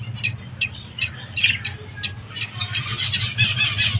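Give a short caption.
Budgerigars chirping: faint, rapid, high cheeps coming thick and fast throughout, over a low steady hum.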